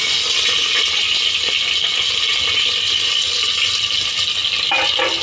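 Panch phoron, dried red chillies and a bay leaf frying in hot oil in a pressure cooker: a steady sizzling hiss with a few faint pops.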